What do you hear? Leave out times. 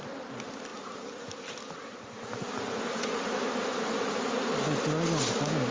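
A colony of native honey bees buzzing steadily around their nest in an earth bank as it is opened.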